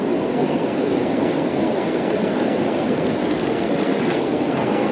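Steady rush of surf breaking and washing up a sandy beach, with a few faint light ticks about two to three seconds in.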